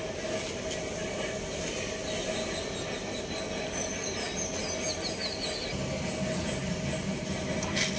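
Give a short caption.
Metal rubbing and scraping as a power weeder's lugged tyre wheel is worked onto its axle shaft.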